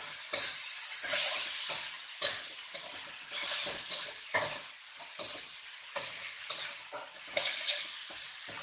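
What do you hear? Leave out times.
Bean sprouts, meat and fish cake stir-frying in a steel wok: a metal slotted spatula scrapes and clacks against the wok at irregular intervals over a steady sizzle.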